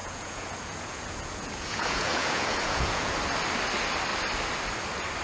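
Gusty wind on a beach, rumbling on the microphone, with a broad rushing hiss that rises about one and a half seconds in and stays.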